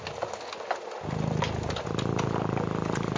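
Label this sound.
cat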